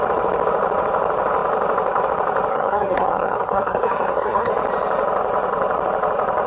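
Loud, steady engine and road noise of a moving vehicle.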